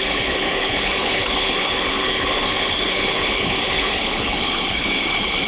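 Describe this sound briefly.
Piranha PVC-4005 12-volt car handheld vacuum running, its small motor whining with the rush of suction as the nozzle cleans out a car ashtray.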